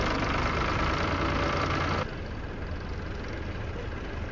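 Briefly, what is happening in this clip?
Vintage farm tractor engines running steadily as they plough.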